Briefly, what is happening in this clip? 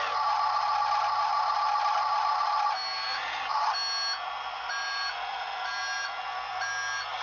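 An RC dump truck's sound module (WLtoys 14600) playing a simulated truck engine through its small built-in speaker.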